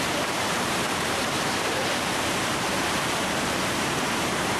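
Whitewater of a large Colorado River rapid rushing steadily, a continuous churning roar of big waves at high flow.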